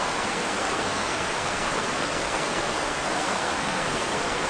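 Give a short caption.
Steady rushing of a mountain stream running below, an even, unbroken wash of water noise.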